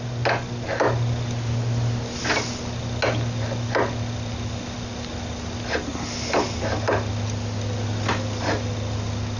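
Open-end wrench clicking against a brass compression nut as it is repeatedly re-seated and turned to tighten the nut onto copper tubing: about a dozen sharp clicks at uneven spacing, over a steady low hum.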